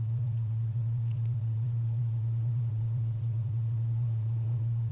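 A steady low hum on one unchanging pitch, over faint hiss.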